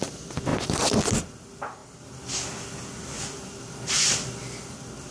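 Phone handling noise as it is set in place: a run of clicks, knocks and fabric rustle in the first second and a half, loudest about a second in. Then two short soft hisses, the second, about four seconds in, the louder, and a light knock near the end.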